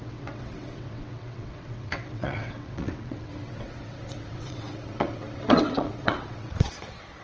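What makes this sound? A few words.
metal clinking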